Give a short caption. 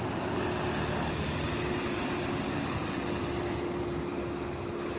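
Loaded logging truck driving past on the highway: diesel engine and tyre noise, with a steady hum under it.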